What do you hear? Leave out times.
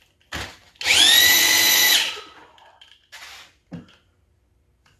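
Handheld electric drill spinning a taper-cone chamfer tool against the bore edge of a Chevy 283 connecting rod, breaking the edge.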